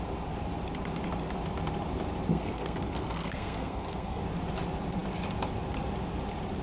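A front-load garbage truck running steadily at a distance while it empties a dumpster over its cab and lowers it, with a scatter of light clicks and rattles from the tipping dumpster and falling trash.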